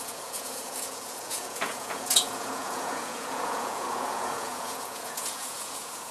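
Tomatillos and serrano peppers roasting on the stove: a steady buzzing sizzle with scattered small crackles, and one sharper click about two and a half seconds in.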